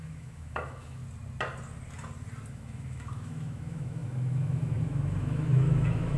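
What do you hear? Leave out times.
A metal slotted spoon clinks against a frying pan and plate as fried chicken pieces are lifted out and drained.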